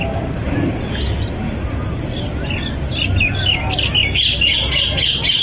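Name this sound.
cockatiel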